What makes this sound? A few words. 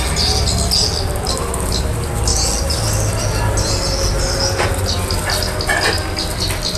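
pigeon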